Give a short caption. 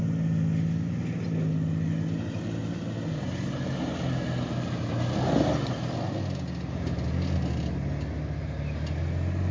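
Jeep Cherokee engine pulling slowly up a steep dirt hill, its pitch rising and falling with the throttle.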